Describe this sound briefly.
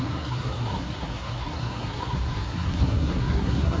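Sea waves washing against the rocks at the foot of a cliff.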